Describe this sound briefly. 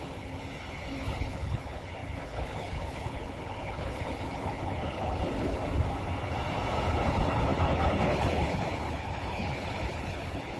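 DB Cargo Class 185 electric locomotive passing with an intermodal container freight train.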